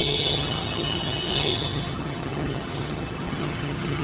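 A sharp metallic ring as the steel blade of a 5 m measuring tape is handled, fading out over about two seconds, over a steady low rumble.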